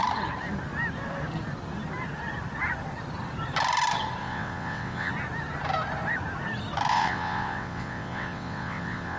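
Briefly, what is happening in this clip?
Flock of sandhill cranes calling: a steady chorus of overlapping calls.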